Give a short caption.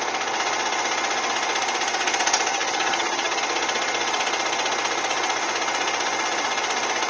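Home-movie projector running, a steady mechanical clatter from its film-advance mechanism with a few slightly louder clicks.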